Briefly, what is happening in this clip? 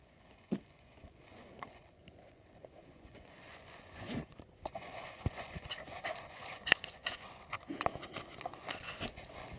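Scattered knocks, scrapes and rustling as the metal tube frame of a flying trike is handled in tall grass, with the engine off.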